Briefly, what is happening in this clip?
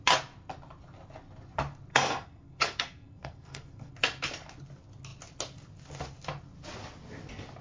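Hands unwrapping and opening a metal Upper Deck The Cup hockey card tin: an irregular run of knocks, clicks and short rustling scrapes as the tin and its packaging are handled and the lid comes off.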